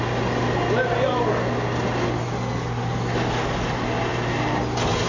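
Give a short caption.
Beetleweight combat robots fighting in an enclosed arena: a steady low hum from the spinning weapon and drive motors.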